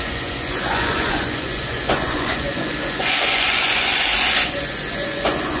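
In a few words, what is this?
machine shop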